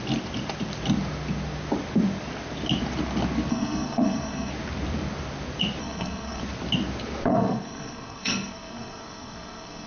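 Metal spoon stirring egg into flour in a glass mixing bowl: soft scraping with scattered clinks against the glass, the loudest two about three-quarters of the way through, the last one ringing briefly.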